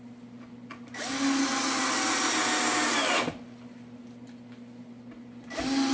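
Cordless drill-driver driving screws into the wooden pallet frame: two runs of a couple of seconds each, the motor whine rising as it spins up and dropping as it stops, the second starting near the end.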